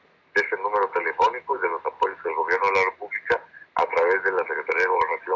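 Speech only: a man talking in Spanish, with only brief pauses between phrases.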